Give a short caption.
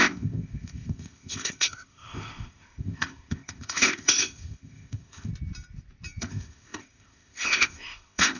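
Steel counter plates and friction discs from a JCB 3CX backhoe loader's wet disc brake clinking and clanking against each other and a metal surface as they are handled. The clinks come in scattered clusters, and some of them ring briefly.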